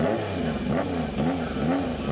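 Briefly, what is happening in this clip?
Racing motorcycle engine idling steadily.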